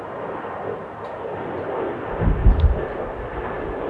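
Jet noise from an Airbus A220's Pratt & Whitney PW1500G geared turbofans as the airliner climbs out after takeoff, a steady rushing roar. About two and a half seconds in, a brief burst of deep low rumble is the loudest moment.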